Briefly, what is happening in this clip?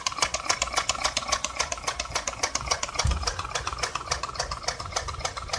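Homemade soda-can Stirling engine running.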